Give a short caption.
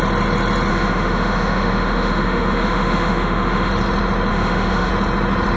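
A heavy machine's engine idling steadily with an even, unchanging drone.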